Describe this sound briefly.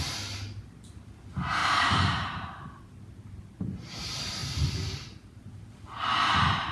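A woman's deliberate exercise breathing.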